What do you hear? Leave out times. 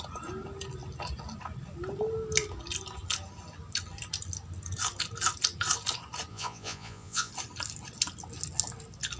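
Close-miked eating by hand: fingers squishing rice into runny dal fry, and wet chewing with many quick lip smacks and mouth clicks.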